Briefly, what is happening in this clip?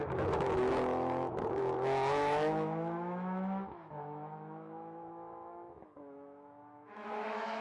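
Rally car engines revving hard through tight corners, the pitch climbing and dropping with throttle and gear changes. The loudest pass comes early.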